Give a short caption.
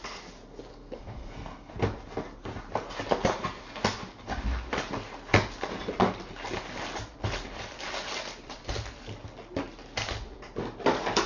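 A cardboard hobby box of baseball card packs being opened and the foil-wrapped packs pulled out and stacked on a tabletop: irregular rustling, scraping and light knocks.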